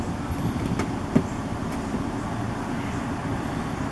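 Steady low outdoor background rumble, with two brief knocks, the louder about one and a half seconds in.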